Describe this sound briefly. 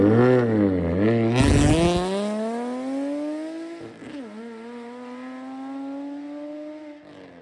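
Supercharged Subaru EZ30 3.0-litre flat-six pulling away hard from a standstill: the revs waver up and down at the launch.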